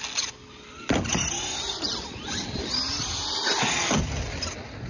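Electric RC monster trucks driving on skate-park ramps: the motors whine, rising and falling in pitch as the throttle changes. There is a hard thump about a second in as the airborne truck lands, and a smaller knock near four seconds.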